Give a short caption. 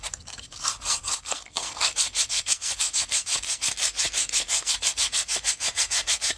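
80-grit sandpaper rubbed briskly back and forth by hand over wooden knife scales, rough-shaping the handle. The strokes come rapidly and evenly, with a few short pauses.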